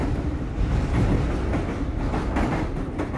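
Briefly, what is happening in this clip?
Onboard running sound of a Sotetsu 8000 series electric train: the whine of its Hitachi IGBT-VVVF inverter drive, rising slowly in pitch, over the rumble of the wheels and the clatter of rail joints.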